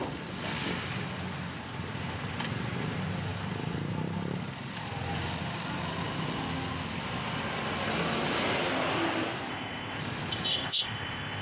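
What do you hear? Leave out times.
Motorcycle riding in traffic: steady engine and road noise.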